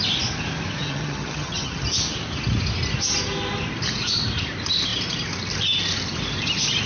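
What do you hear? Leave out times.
Small parrots in a wire-mesh aviary chirping and twittering, many short high calls overlapping at an irregular pace.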